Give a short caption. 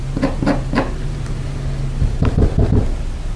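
Light taps and clicks of art tools being handled on the work table.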